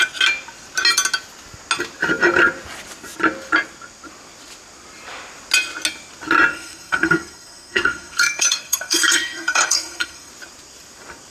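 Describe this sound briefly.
Irregular metallic clinks and knocks, with short rings, as a heavy tractor front hub is shifted and levered against its axle housing with a metal bar to line up its bolt holes.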